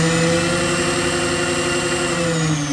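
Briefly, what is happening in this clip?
An SAB Goblin electric RC helicopter's motor and rotor head spooling up on the ground.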